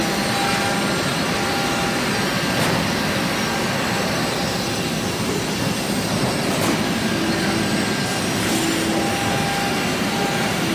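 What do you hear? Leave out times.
Steady hum and hiss of automated factory machinery.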